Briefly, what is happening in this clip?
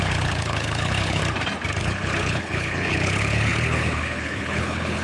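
Powertrac tractor's diesel engine running steadily as it pulls a trolley loaded with soil.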